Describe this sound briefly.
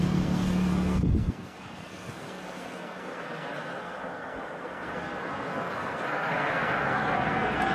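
Jet airliner engines at takeoff power, heard from across the airfield and growing steadily louder through the takeoff roll, with a faint rising whine.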